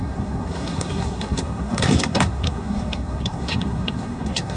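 Oil pan drain plug being unscrewed by gloved fingers, with faint scattered clicks from the plug and its threads. There is a brief rush of noise about two seconds in, over a steady low hum.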